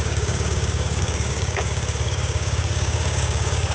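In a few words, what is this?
motorcycle engine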